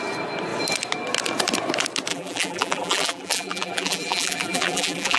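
Foil blind-box bag crinkling and crackling in the hands as it is pulled open, a quick run of sharp crackles with the loudest burst about three seconds in.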